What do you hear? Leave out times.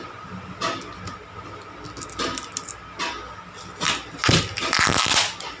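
Packaging being handled and opened by hand: scattered rustles and clicks.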